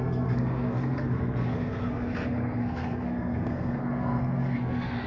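A steady engine drone holding one pitch, with people talking in the background.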